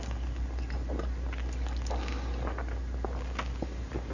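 A big mouthful of xylitol chewing gum being chewed close to a clip-on microphone: irregular wet smacks and clicks, over a steady low hum that drops near the end.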